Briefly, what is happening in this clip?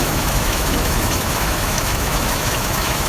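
Heavy rain falling steadily, with low rolls of thunder.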